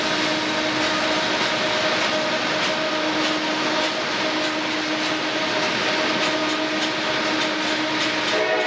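Freight cars of a slow-moving Norfolk Southern mixed freight train rolling past, steel wheels clicking over rail joints with a thin steady squeal. Near the end a train horn starts to sound.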